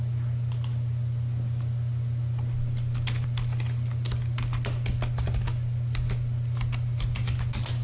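Typing on a computer keyboard to enter a login password: a key press about half a second in, then a quick run of keystrokes from about two and a half seconds in, the last ones loudest near the end. A steady low hum runs underneath.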